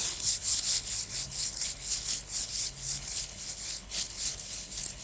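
Toothbrush bristles scrubbing back and forth over a plastic-covered paper sheet: faint, rhythmic scratchy strokes, several a second.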